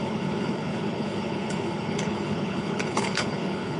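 Steady hum of a running hot water heater, with a few light clicks and taps of a circuit card and plastic being handled between about two and three and a half seconds in.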